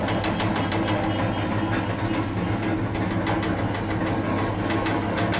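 Areca nut (supari) cutting machine running: a steady motor hum under a rapid, even clatter from the crank-driven cutter, about six strokes a second.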